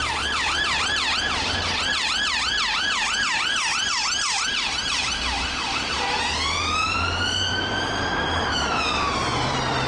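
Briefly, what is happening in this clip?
UK police vehicle sirens passing on an emergency response, over road traffic and engine noise.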